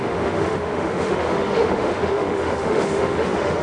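Metro train underway, heard from inside a crowded passenger car: a steady running rumble of wheels and motors with a constant hum.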